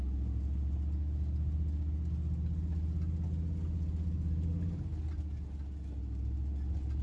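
GM LS V8 engine in a 1969 Nissan Patrol G60 running at low trail speed, heard from inside the cab as a steady low rumble that eases briefly about five seconds in and picks up again near the end.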